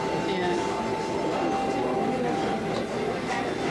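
Restaurant dining-room chatter: many overlapping voices at once. A steady high hum runs through the first three seconds.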